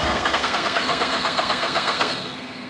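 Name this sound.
car engine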